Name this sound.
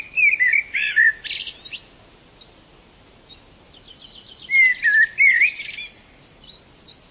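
bird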